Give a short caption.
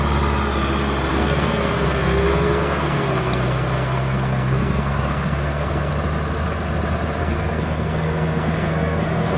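Kubota M6040 tractor's four-cylinder diesel engine running steadily under load while pulling a rotary tiller through a flooded rice paddy.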